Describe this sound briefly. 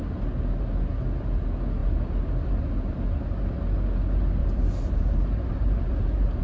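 Low, steady rumble of a car's engine and tyres heard from inside the cabin while driving.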